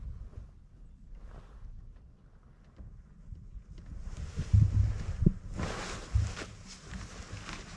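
Wind rumbling on the microphone, with rustling and a few dull thumps from about halfway through as the pilot shifts in the hang glider harness.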